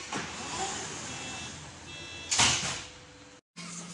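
Berlin U-Bahn G-type train's sliding doors closing. A steady warning tone cuts off just as the doors start to slide with a knock, and they run shut within about a second and a half. A louder burst of noise comes about two and a half seconds in, then the sound drops out briefly and a steady low hum takes over.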